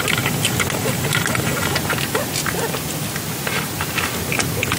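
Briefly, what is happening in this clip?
Kittens chewing dry cat food.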